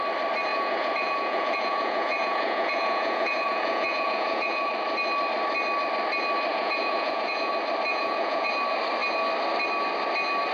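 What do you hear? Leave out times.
O scale Amtrak F59PHI model locomotive with its onboard sound playing a diesel locomotive running steadily, with a few fixed tones over a steady rumble and no breaks.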